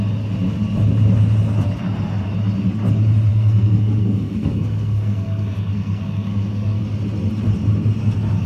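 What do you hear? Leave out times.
Oil-well pumpjack running.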